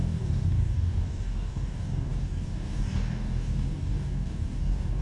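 An engine's hum drops in pitch at the start, then a steady low rumble carries on.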